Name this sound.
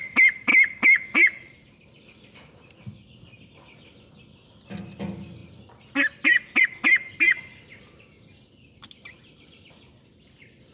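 duckling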